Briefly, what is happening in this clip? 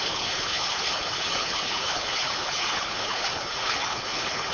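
Tipper lorry with its trailer raised, the diesel engine running while a load of gravel pours out onto a stockpile: a steady, even rushing noise that holds at one level throughout.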